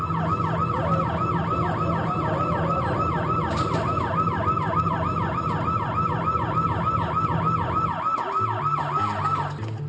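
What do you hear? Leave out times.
Emergency siren in a fast yelp.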